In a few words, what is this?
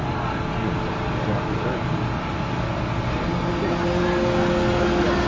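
model airplane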